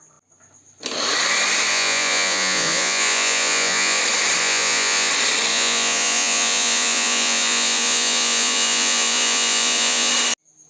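Kitchen blender switched on about a second in, puréeing a chili salsa of chiltepín, árbol and serrano chiles with garlic. It runs loud and steady, its pitch wavering at first and then settling, and it cuts off abruptly near the end.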